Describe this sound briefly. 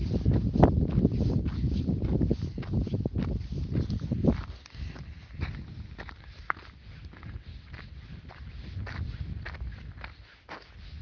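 Footsteps crunching on a stony gravel trail at a steady walking pace.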